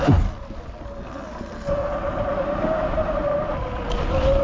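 Small dirt bike riding along a snowy track, its motor settling into a steady hum about two seconds in, over low rumble from the ride.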